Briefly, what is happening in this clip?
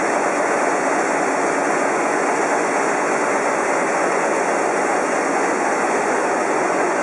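Ship's engine-room marine diesel engines and their turbochargers running, a loud, steady machinery noise that does not change.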